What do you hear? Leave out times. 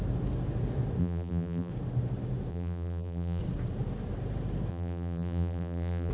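Car cabin noise while driving slowly.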